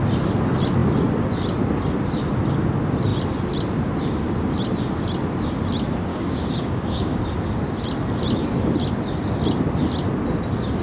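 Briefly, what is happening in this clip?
Small birds chirping over and over in quick, high, falling notes, in bursts throughout, over a steady low rumble.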